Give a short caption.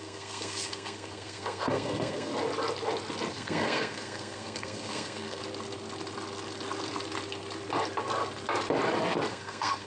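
A metal spoon stirring a thick, simmering tomato-cream sauce in a frying pan, with scrapes and scattered knocks of the spoon against the pan over a low bubbling sizzle. A faint steady hum runs underneath.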